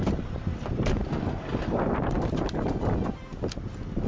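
Wind buffeting a phone's microphone outdoors: a steady rumbling noise, with a few short clicks over it.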